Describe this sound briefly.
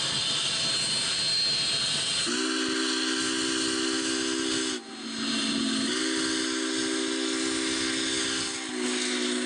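Union Pacific 844 steam locomotive blowing its chime whistle in the long, long, short, long grade-crossing pattern, the third blast clearly shorter. A steady hiss of steam runs under it.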